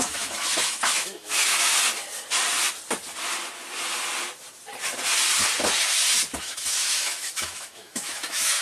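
Packing material being handled in a cardboard shipping box: irregular bursts of rustling and scraping, with a few sharp knocks.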